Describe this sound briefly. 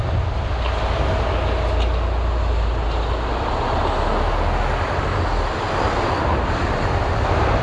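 Steady wind rushing over the microphone of a moving car, with low road and tyre rumble underneath.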